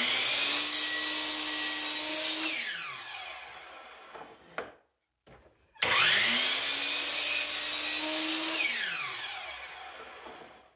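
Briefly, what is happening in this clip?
Hercules miter saw making four crosscuts through wooden boards. Each time the motor starts with a rising whine, the blade cuts, and the motor winds down in a long falling whine. Light clicks and knocks of boards being set against the fence come in between.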